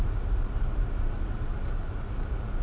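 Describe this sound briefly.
Car driving on a snowy road, heard from inside the cabin.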